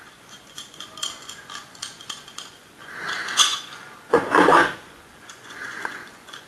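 Steel projector ceiling-mount plates and brackets handled in gloved hands: scattered light metallic clicks and scraping, with a louder clatter of metal on metal about four seconds in as the parts are fitted together.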